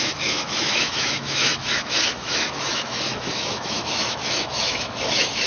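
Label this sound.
sponge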